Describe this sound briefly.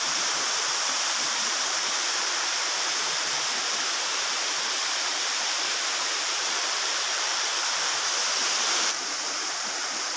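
Stream water rushing over rocks through small rapids.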